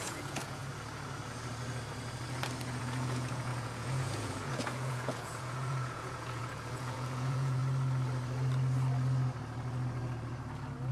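Jeep Wrangler YJ engine running at crawling speed as the Jeep climbs over rocks and logs, louder for about two seconds near the end as the throttle comes up. A few sharp clicks in the first few seconds.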